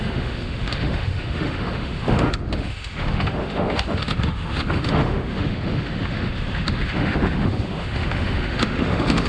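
Wind buffeting a camera microphone as a mountain bike rolls fast down a dirt singletrack, with a steady low rumble of tyres on the dirt and scattered clicks and rattles from the bike and loose stones.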